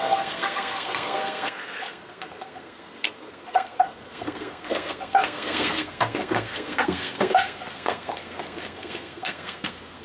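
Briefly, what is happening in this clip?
Home-brewed beer poured through a strainer and funnel into a keg.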